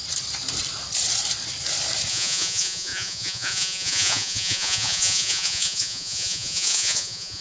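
Light rustling and crinkling of dry leaf litter and a bag being handled, with scattered sharp crackles, a few louder ones toward the end.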